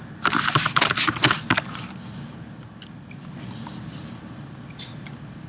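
A quick run of computer mouse and keyboard clicks for about two seconds, then quiet room tone.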